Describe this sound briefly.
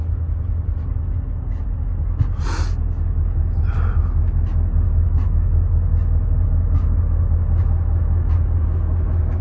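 The Mercedes-Benz O 404 coach's 380 hp diesel engine idling steadily, a low rumble heard from inside the passenger cabin.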